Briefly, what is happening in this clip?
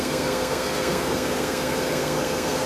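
Grain auger unloading wheat from a hopper-bottom truck trailer: a steady, constant machine drone with a held low hum, along with the rush of grain pouring out through the trailer's bottom gate.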